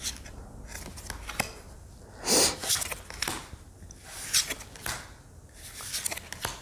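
Tarot cards being handled one by one: cards sliding off the deck and being laid onto a pile, giving light slaps and short papery swishes about once a second, the loudest swish a little before the middle.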